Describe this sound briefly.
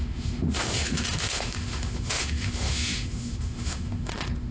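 Paper being handled, with several short bursts of crinkling and rustling.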